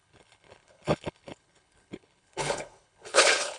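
Small metal brackets rattling as they are dropped into a cut-off plastic bottle: three short jingling bursts, starting about two seconds in.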